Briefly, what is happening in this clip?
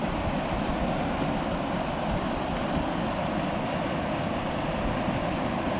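Fast-flowing river rushing steadily over rapids: an even, unbroken wash of water noise.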